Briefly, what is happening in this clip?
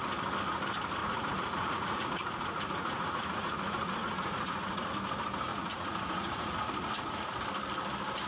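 Tractor engine running steadily, driving a line shaft whose flat belts and iron pulleys turn a small chakki flour mill, with a continuous clatter of small clicks from the belts, shaft and mill.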